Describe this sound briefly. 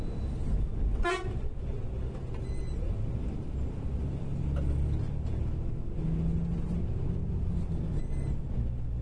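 Steady diesel engine and road drone heard inside the cab of a moving Volvo 9600 B8R coach.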